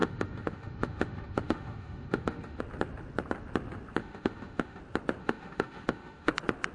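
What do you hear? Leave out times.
Aerial fireworks display.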